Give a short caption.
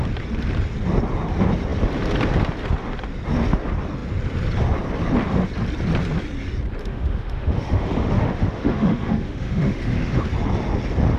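Wind buffeting an action camera's microphone as a mountain bike descends a dirt trail at speed, with the tyres rolling over loose dirt and gravel and the bike rattling irregularly over bumps.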